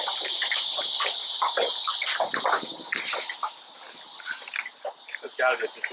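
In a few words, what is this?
water lapping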